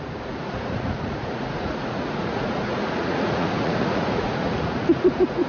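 Water rushing and churning in a canal lock chamber, a steady rushing noise that slowly grows louder. A quick run of short low pulses comes near the end.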